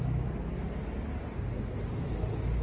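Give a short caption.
Street traffic.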